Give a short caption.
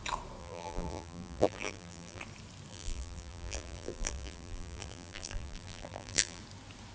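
Close-up chewing and mouth sounds of a person eating soft chocolate cream cake, with scattered small clicks and a few sharper snaps.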